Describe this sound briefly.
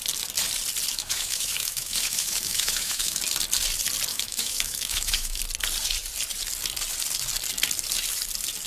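Soapy water swishing and splashing in a small basin as a doll is washed, over a steady hiss full of small crackles.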